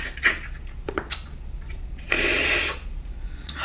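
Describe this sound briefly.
Close-up eating sounds of beef bone marrow: wet sucking and chewing.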